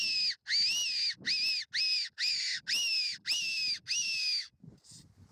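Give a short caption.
Best Fox Whistle SS Tenterfield fox whistle blown by mouth, imitating a rabbit's distress squeal.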